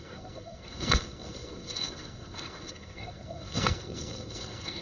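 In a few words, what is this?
golf shot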